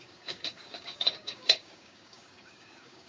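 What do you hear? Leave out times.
Steel gears and synchro rings of a Tata 407 GB-20 gearbox main shaft clinking against each other and the shaft as they are handled during assembly.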